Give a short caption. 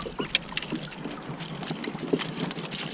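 Irregular clicks, taps and knocks of a landing net and fishing gear being handled on a plastic kayak as a netted trout is lifted aboard, over a light hiss of water and wind.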